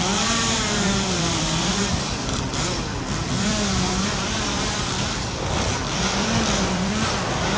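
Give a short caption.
An engine running steadily.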